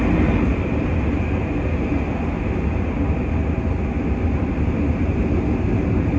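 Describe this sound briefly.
Running noise of a JR West 221 series electric train heard from inside the car: a steady rumble of wheels on rail, with a few sharp clicks scattered through it.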